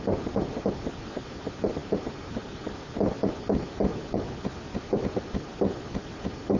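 Pen tip tapping and knocking on an interactive whiteboard while numbers are written: a string of short, irregular knocks, about three a second.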